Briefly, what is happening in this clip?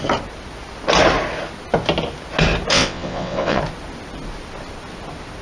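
A wooden worktop block being set into a bench vise and clamped. Several knocks and clatters of wood against the vise and of the vise mechanism.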